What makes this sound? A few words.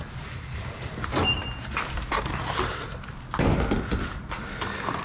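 thud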